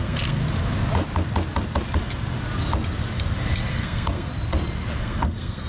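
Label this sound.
cleaver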